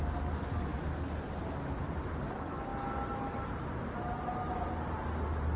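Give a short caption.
Road traffic on a busy city street: cars passing, a steady hiss of noise over a low rumble.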